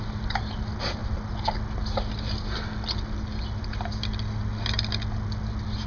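Dog eating from a stainless steel bowl: scattered small wet clicks and smacks of chewing, over a low steady hum.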